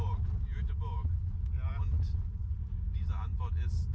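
Steady low rumble of a car driving, heard from inside the cabin, with short bursts of voices and laughter over it.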